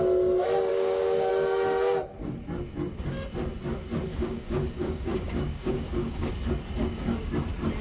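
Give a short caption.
Cab of a 1916 Baldwin steam locomotive running under way: a steady rhythmic exhaust beat with steam hissing.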